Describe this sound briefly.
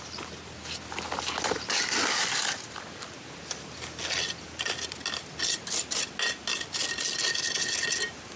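Irregular bursts of scraping and clinking from hand work on hard material.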